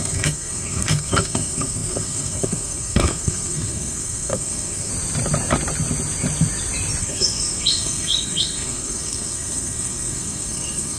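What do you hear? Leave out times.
Insects keeping up a steady high-pitched drone in forest undergrowth, with a few short bird chirps.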